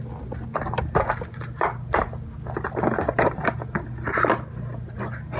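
Bubble-wrap bag and cardboard packaging crinkling and rustling as they are handled, with irregular crackles and a couple of sharper snaps about two and four and a half seconds in.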